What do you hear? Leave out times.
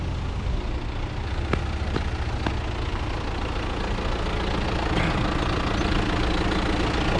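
Diesel engine of a farm machine running steadily.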